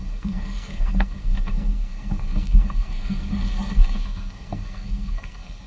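Kayak paddle strokes dipping and splashing alongside a Jackson Kraken 13.5 fishing kayak under way, over a steady low rumble. Two sharp knocks, about two and a half and four seconds in, are the loudest sounds.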